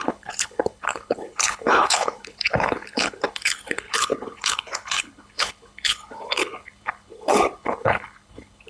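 Close-miked chewing and crunching of a mouthful of rice, fried tempe and vegetables, with many short crunches and wet mouth sounds in quick succession, thinning out over the last few seconds as a drink is taken.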